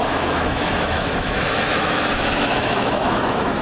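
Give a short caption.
Strong wind blowing hard over the microphone.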